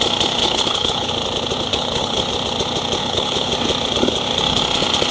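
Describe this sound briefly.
Enduro motorcycle engine running under load as the bike rides through long grass, its revs rising and falling with the throttle, with a few brief drops in engine noise.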